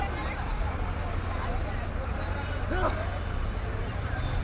India, Karnataka, Dharwad, Old bus station, march, crowd
Hubli, Karnataka, India, 28 October 2009, ~14:00